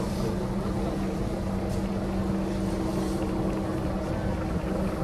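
A steady mechanical drone with a constant low hum that holds one pitch, over a rough low rumble.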